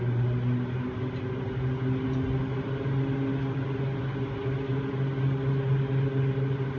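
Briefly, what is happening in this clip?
Aerial ropeway machinery and haul cable running with a steady, many-toned hum.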